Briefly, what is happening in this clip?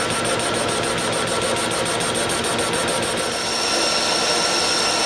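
Schaublin 102VM lathe running under power while a carbide insert tool turns a metal workpiece: a steady machine hum with the hiss of the cut.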